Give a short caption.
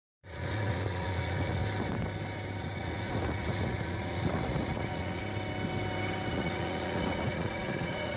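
Tracked tractor's diesel engine running steadily under load while it pulls a Farmtec Agri 400 rotary plough churning through very tough rice-paddy soil. Over it is a steady whine of several high tones.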